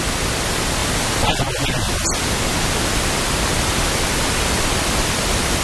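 Steady hiss of static noise, broken by one short, louder sound about a second in.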